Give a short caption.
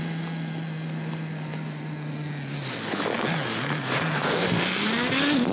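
Small nitro engine of a Redcat Tornado S30 RC buggy idling at a steady pitch.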